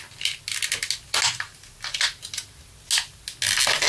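Clear plastic packaging crinkling and clicking in the hands as it is opened, with a short tearing rustle a little before the end.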